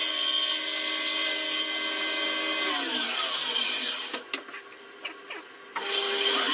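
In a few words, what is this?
table saw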